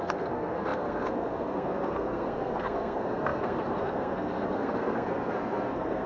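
Steady rushing of fast-flowing river water, with a few faint ticks.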